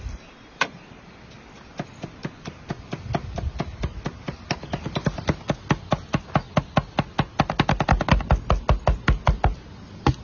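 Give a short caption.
Meat cleaver chopping raw liver on a wooden block.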